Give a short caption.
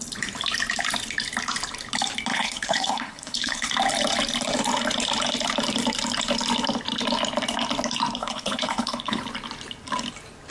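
A red drink poured from a glass pitcher into a glass.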